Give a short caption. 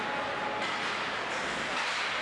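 Steady scraping rush of hockey skates on the ice of an arena rink.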